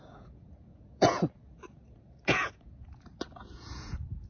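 Man coughing from a cannabis vape hit: a few harsh single coughs a second or so apart, then a drawn-out breath near the end.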